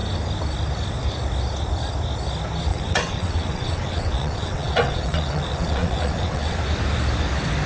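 High chirping that pulses at an even rate, like insects, over a steady low rumble, with two sharp clicks about three and five seconds in.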